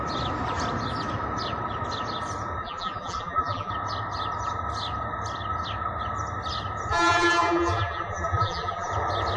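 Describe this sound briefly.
TCDD E43000-class electric locomotive approaching on the track.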